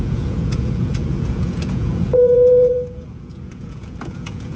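A single cabin chime rings out about two seconds in, a clear ding that fades within a second, over the steady low rumble inside a Boeing 737-800's cabin. The rumble drops off sharply just after the chime. This is the chime heard as the seatbelt sign goes off at the gate.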